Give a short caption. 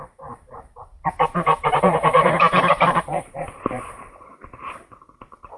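Domestic geese honking: a quick run of short honks.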